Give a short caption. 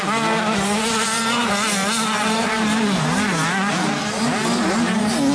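Several 85cc two-stroke youth motocross bikes racing, their engines revving up and falling back again and again, several at different pitches at once.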